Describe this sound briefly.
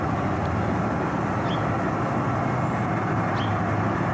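Airbus A320's IAE V2500 jet engines on final approach to land: a steady, even rush of engine noise.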